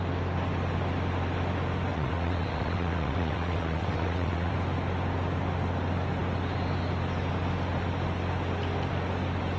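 Steady low engine-like hum with a few fixed tones, under a constant hiss of heavy rain, with a few faint high chirps.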